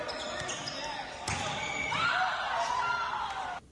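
Indoor volleyball rally in a sports hall: a sharp ball strike about one and a half seconds in, followed by players' voices calling out. The sound cuts off suddenly near the end.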